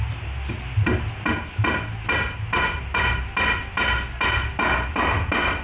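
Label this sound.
hammer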